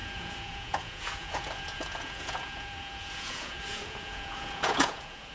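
CNC boring machine running: a steady hum with a thin high whine, scattered light clicks and ticks, and one brief loud burst about four and a half seconds in, after which the hum is a little quieter.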